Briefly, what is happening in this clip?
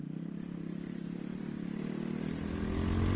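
Coolster mini Jeep's 125cc engine running as the jeep drives across a field. It fades as it pulls away.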